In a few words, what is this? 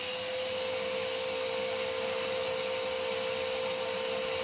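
vacuum cleaner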